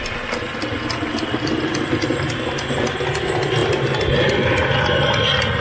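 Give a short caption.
Model railway spoil train of loaded hopper wagons running along the track.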